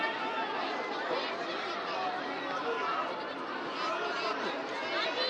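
Many children's voices chattering and calling out at once, overlapping into a lively babble.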